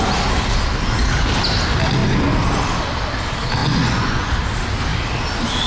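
1/10-scale brushless electric RC buggies racing, their motors giving short whines that rise and fall as they accelerate and brake, with voices in the background.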